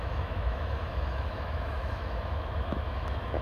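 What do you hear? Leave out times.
Distant airliner jet engines running steadily across the airfield: a low rumble under a faint, steady whine.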